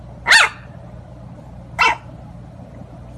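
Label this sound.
puppy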